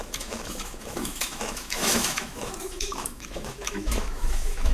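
A person chewing food with the mouth closed, close to a clip-on microphone: soft wet clicks and smacks. A low rumble comes in about four seconds in.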